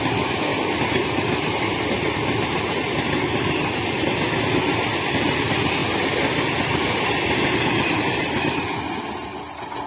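Sealdah–Lalgola Fast Passenger's coaches rolling past close by at speed, a loud steady rumble and rattle of wheels on rail. The last coach goes by about nine seconds in and the sound fades quickly as the train moves away, leaving a faint steady tone.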